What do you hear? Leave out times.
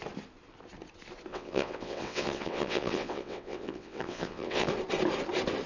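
Rustling, rubbing and scraping of a hybrid kayak's hull fabric and a fibreglass seat being worked into place by hand, with a few short knocks.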